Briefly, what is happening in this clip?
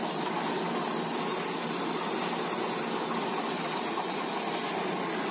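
Borewell drilling rig at work: its engine and drilling gear make a loud, steady mechanical din with a strong hiss.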